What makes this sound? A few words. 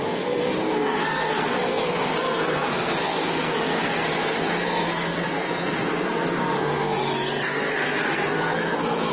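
race car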